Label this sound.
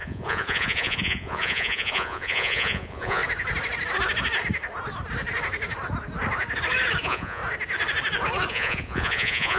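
frog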